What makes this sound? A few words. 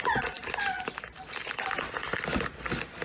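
plastic bag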